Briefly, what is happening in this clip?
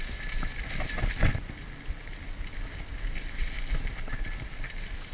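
Mountain bike being ridden on a dirt trail.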